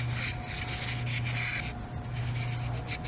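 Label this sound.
crochet hook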